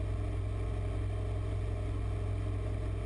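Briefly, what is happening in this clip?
The Four Winns 21 cuddy cabin boat's engine running steadily at towing speed: a loud, constant low drone that does not change, with water rushing in the churning wake.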